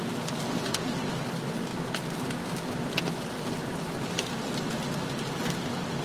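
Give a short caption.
Rain pelting a moving car, heard from inside the cabin over steady road noise.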